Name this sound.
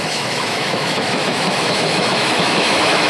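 steam whistle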